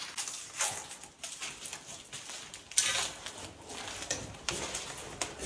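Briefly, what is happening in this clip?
Footsteps scuffing and crunching irregularly over a gritty floor.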